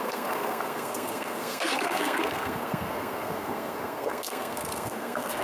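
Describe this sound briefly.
Water trickling and lapping along the hull of a cedar strip canoe under way, with paddle splashes.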